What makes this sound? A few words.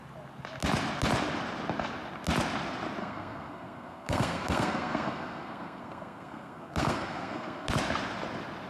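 fireworks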